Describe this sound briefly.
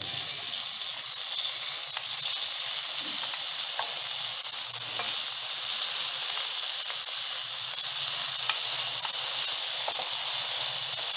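Vegetables frying in hot olive oil and butter in a ridged grill pan.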